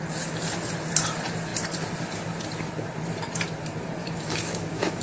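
A person chewing salad and biting into a green chilli, with a few faint clicks over a steady low hum.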